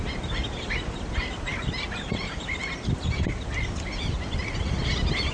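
Birds calling: many short chirps repeating several times a second over a low rumble. Two dull thumps land about two and three seconds in; the second is the loudest sound.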